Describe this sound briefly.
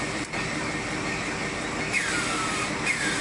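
High-speed paper napkin folding and packaging machine running: a steady, dense mechanical noise.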